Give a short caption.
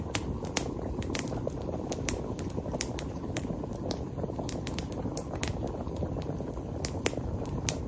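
Wood campfire crackling: irregular sharp pops and snaps over a steady low rush.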